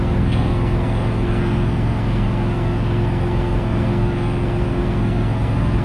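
Steady mechanical hum with a constant low tone over even background noise, unchanging throughout.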